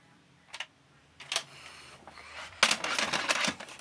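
Plastic VHS cassettes and cases being handled: a single click, then from about three seconds in a dense, loud run of clattering and rattling.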